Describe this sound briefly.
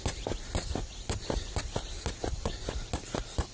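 Football being juggled.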